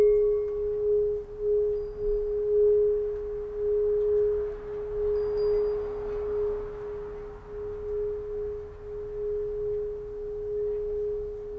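Solfeggio tuning pipe struck once. It rings with a single steady pure tone that wavers slightly and slowly fades, with a brief higher shimmer right at the strike.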